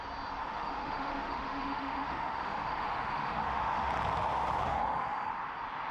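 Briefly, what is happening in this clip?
Jet engines of a DHL Airbus A300 freighter running as it taxis on the runway: a steady rushing hiss with a thin high whine, growing louder as the aircraft comes nearer and turns.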